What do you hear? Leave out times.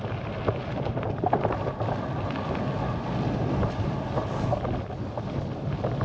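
Bicycle ride along a road: steady rolling and wind noise, with frequent small rattles and knocks throughout.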